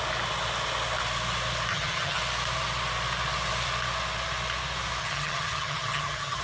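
Kubota M6040SU tractor's diesel engine running steadily as it pulls a plow through dry soil, with a faint click repeating about every 0.7 seconds.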